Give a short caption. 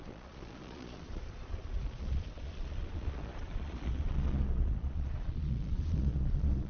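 Wind buffeting a moving body-worn camera's microphone as it travels down a ski slope, a low rumble that grows steadily louder as speed picks up.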